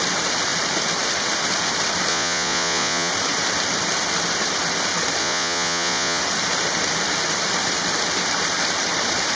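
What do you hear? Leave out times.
Rushing water of a small stream cascading over rocks, a steady, even rush.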